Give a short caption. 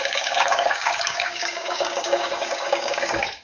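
Kitchen tap running into a saucepan of rinsed basmati rice, filling it with water.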